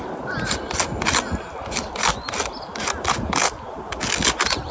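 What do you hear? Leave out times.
Irregular scraping and clicking of hands and tools working on asphalt roof shingles.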